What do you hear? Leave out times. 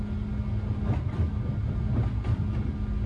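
Interior of a JR 103 series resistance-controlled electric commuter train running fast, with a steady rumble and the hum of its traction motors.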